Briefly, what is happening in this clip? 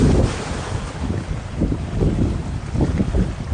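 Wind buffeting the microphone in gusts, with small waves washing over the shoreline rocks.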